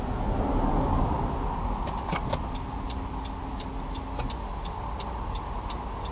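Steady road and tyre rumble inside a rolling Honda Accord's cabin. A single click comes a little before two and a half seconds in, and then a regular light ticking starts, about three ticks a second.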